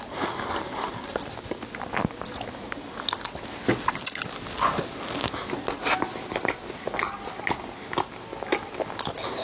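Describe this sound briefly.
Close-miked biting and crunching of frozen Ice Box ice chunks, with many sharp, irregular crunches.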